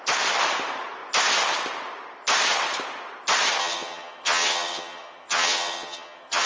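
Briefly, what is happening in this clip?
AR-15 semi-automatic rifle fitted with a muzzle brake firing 5.56 NATO rounds.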